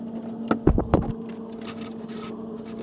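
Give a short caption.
Pine boards being laid and brad-nailed into a tabletop: an irregular string of sharp clicks and knocks.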